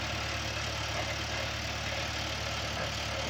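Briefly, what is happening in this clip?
JCB 3DX backhoe loader's diesel engine running steadily while the backhoe arm works.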